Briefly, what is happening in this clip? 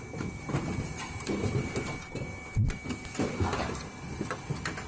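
Automatic N95 cup mask making machine running: its indexing conveyor and assembly stations clatter and knock in a repeating cycle.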